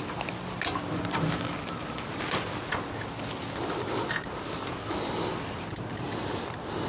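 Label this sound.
fence clip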